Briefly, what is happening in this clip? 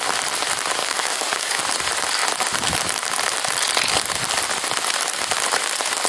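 Steady rain falling, an even hiss with a few sharper drop-like ticks.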